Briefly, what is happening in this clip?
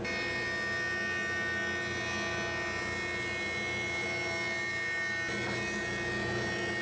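Jointer running as glued-up hardwood blanks are fed across its cutterhead to flatten one face: a steady machine hum made of several held pitches.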